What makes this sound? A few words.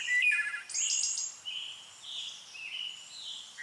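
bird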